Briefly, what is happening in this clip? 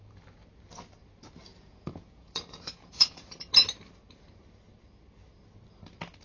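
Scattered small clicks and clinks of threaded steel pipe fittings being handled while their threads are sealed with Teflon tape and pipe dope.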